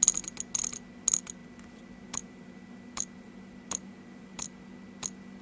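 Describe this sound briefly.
CNC handwheel incremental rotary encoder clicking through its detents as it is turned by hand.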